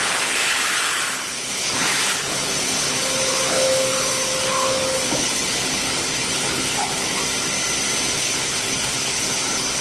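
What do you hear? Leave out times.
Pere Marquette 1225, a 2-8-4 Berkshire steam locomotive, creeping slowly on a turntable, its steam and machinery giving a loud steady roar and hiss with a high steady whine.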